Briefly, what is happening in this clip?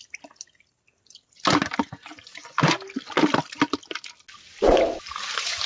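Several separate sharp knocks.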